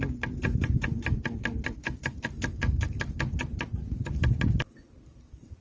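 Knife chopping onion on a wooden log-stump block: a fast, even run of sharp chops, about six a second, that stops abruptly about four and a half seconds in.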